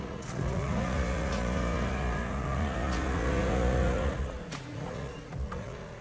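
Sport side-by-side UTV engine revving hard while climbing a rock-ledge trail, its wheels spinning on the rock; the revs climb, hold high for a few seconds, then drop off, with a couple of sharp knocks near the end.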